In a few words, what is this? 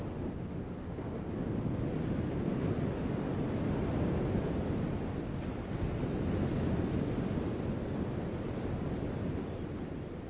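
surf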